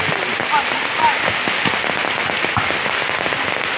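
Steady heavy rain falling, with many sharp, irregular drop hits close by over an even hiss.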